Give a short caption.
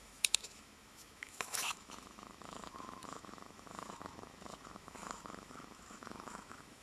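Domestic cat purring close to the microphone, the purr rising and falling.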